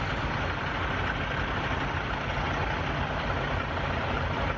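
Semi-truck diesel engines idling close by, a steady low running mixed with a dense, even rush of wind in a snowstorm.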